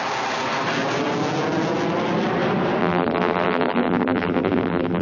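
Loud jet noise from a twin-engine delta-wing fighter jet flying with its afterburners lit, with a sweeping, phasing tone as it passes. The highest hiss fades about two and a half seconds in as it climbs away.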